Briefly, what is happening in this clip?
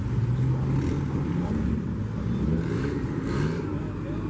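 Cars driving slowly past one after another, their engines running.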